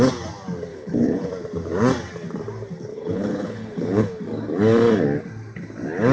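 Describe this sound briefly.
Dirt bike engine revving in repeated throttle blips.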